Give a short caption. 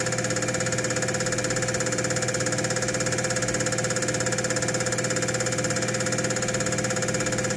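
Diesel injector test bench running with Bosch piezo injectors mounted: a steady machine hum with the injectors spraying into the collecting glasses.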